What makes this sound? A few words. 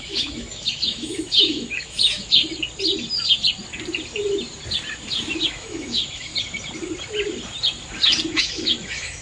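birds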